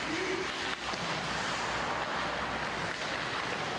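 Steady, loud noise in an ice hockey rink during play: crowd chatter and game sounds blend into one continuous wash.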